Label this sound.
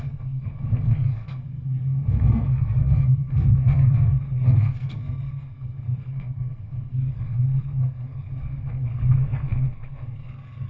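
vehicle engine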